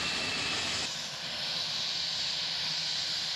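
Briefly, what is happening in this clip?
Engines of a twin-engine DC-3-type propeller airliner running loud and steady.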